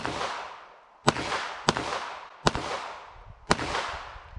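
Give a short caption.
Taurus 92 9mm semi-automatic pistol firing six single shots at an uneven pace, two of them in quick succession, each crack trailing off in an echo.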